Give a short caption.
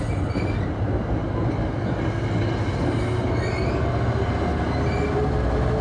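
Passenger train rolling past along the station track: a steady low rumble of wheels with a few short squeals and clicks.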